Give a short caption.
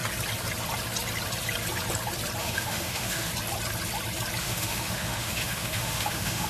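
Aquarium water trickling and pouring steadily into the tank, with a low steady hum underneath.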